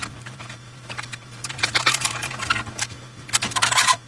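Light, scattered clicks and taps from hands handling the strings and tuning machines at the headstock of a fretless electric bass, a little louder near the end, over a faint steady low hum.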